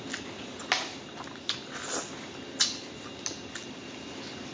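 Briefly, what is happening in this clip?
Close-up eating sounds: about a dozen sharp clicks and smacks at irregular intervals as clams are eaten by hand from the shell, over a steady low background hum.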